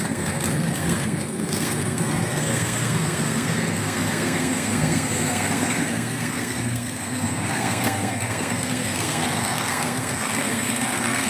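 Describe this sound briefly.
Model steam tram locomotive and its wagons running along the track, a steady rolling rumble of small wheels on the rails with a thin high whine over it.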